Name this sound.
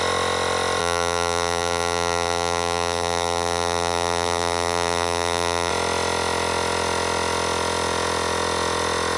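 air compressor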